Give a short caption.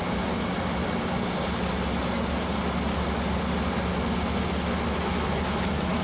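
Virginia Railway Express commuter train pulling out: stainless bilevel coaches rolling past, pushed by an MP36PH-3C diesel locomotive at the rear, whose steady engine drone grows louder as it nears.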